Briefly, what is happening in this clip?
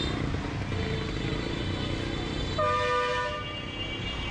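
Street traffic rumbling steadily.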